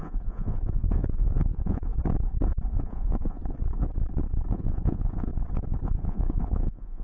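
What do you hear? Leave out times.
Wind buffeting and rumbling on a dog-mounted action camera's microphone, with rustling and knocking as the dog moves.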